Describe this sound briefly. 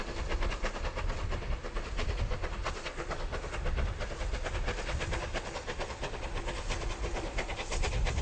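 Steam locomotive working hard as it hauls a passenger train up the line and past, its exhaust beating steadily with hissing steam and the clatter of coach wheels on the rails.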